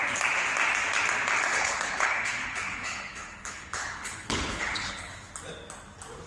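Spectators applauding after a table tennis point, a burst of rapid clapping that starts suddenly and fades over about three seconds. A few sharp clicks of a celluloid table tennis ball bouncing follow.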